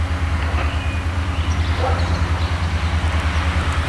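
Low, steady throbbing rumble of an approaching CFR class 65 'GM' diesel-electric locomotive, still some way off.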